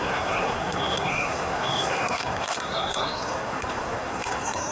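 Steady rushing of a river, with thin high birdsong notes and chirps over it. A few sharp clicks and taps of handled gear stand out, the loudest about halfway through and two more near the end.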